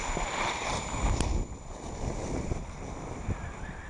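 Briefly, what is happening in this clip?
Steady rushing noise from skiing over snow: skis sliding and wind on the camcorder microphone.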